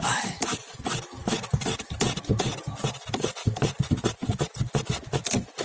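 Handling noise: irregular rubbing and scraping with many small light knocks, with no steady sound.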